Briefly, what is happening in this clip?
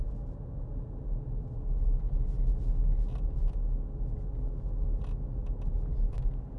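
Interior noise of a Porsche Cayenne 3.0 V6 diesel on the move: a steady low engine and road rumble with a faint running hum and a few faint clicks.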